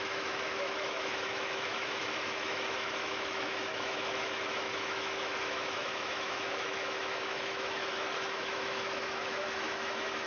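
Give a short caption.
Fire engine idling: a steady, even engine hum with one constant tone that does not change.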